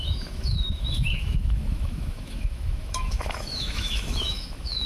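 Koi fish curry bubbling at a boil in a metal karahi, a steady low rumble, with a spatula clicking against the pan about three seconds in. Small birds chirp short falling calls over it.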